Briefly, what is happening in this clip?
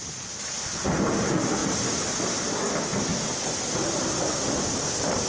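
Heavy rain pouring steadily during a thunderstorm.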